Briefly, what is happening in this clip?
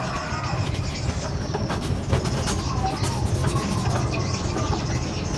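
Chickens calling in the yard.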